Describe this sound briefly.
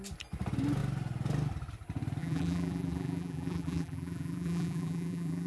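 Small motorcycle engine running.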